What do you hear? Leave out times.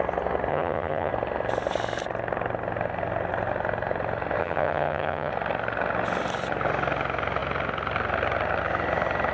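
Bell 412 helicopter's rotor and twin turboshaft engines running loud and steady, with a constant low beat under the rush of the rotor.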